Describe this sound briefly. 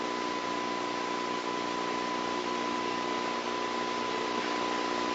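Steady hiss with a constant high tone and a low hum underneath, the background noise of an analog videotape soundtrack; no footsteps or other events stand out.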